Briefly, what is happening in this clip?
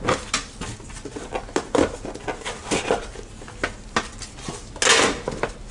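Gloved hands handling and stacking Panini Immaculate card boxes on a table: irregular knocks and clicks as the boxes are lifted, set down and slid together.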